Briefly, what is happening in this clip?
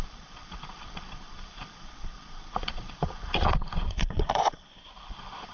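Handling noise from a caught smallmouth bass being held right at the camera's microphone: irregular knocks and rustles over a low rumble.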